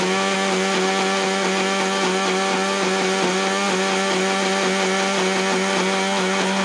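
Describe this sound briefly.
Electric blender grinding a thick spice paste in its small glass grinder jar, the motor running steadily.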